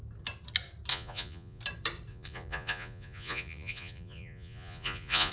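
Irregular metallic clicks and clinks of a wrench working a nut on a quarter-inch bolt in short turns, slowly drawing the pressed-in aluminum breather fitting out of a Jeep axle housing, with a steady low hum underneath. The clicks bunch together near the end.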